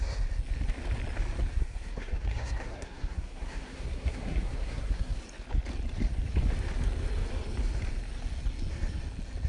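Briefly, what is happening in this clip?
Wind buffeting an action camera's microphone over the steady rumble and rattle of a Yeti SB6c carbon full-suspension mountain bike rolling down a rocky dirt trail, with short clicks and knocks from the bike.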